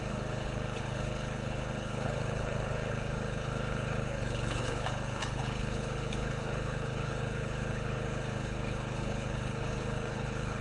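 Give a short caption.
Small gasoline engine of a hydraulic log splitter running steadily.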